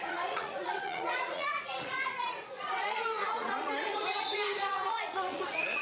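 Many children talking and shouting at once while they play, their voices overlapping.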